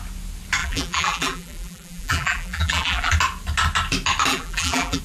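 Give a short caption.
Computer keyboard typing.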